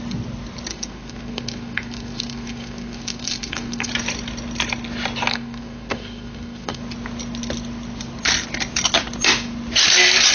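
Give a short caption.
Minolta 7000 AF's built-in film-transport motor whirring steadily with a thin whine that rises slightly in pitch.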